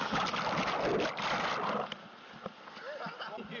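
Loud rush and churn of water as a rider splashes down from a water slide into the pool, lasting about two seconds. It then drops to quieter splashing with voices and a shout near the end.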